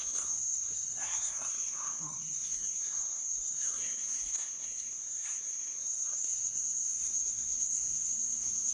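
Crickets trilling: one steady, high-pitched note that holds without a break.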